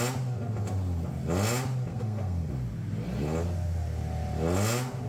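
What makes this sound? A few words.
car exhaust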